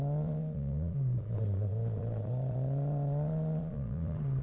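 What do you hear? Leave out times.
Exhaust note of a 2022 Subaru BRZ's flat-four through its HKS Spec L exhaust, heard right at the tailpipe while driving.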